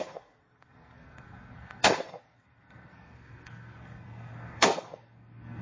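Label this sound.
pistol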